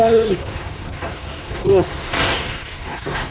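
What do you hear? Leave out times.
A man speaking in short phrases.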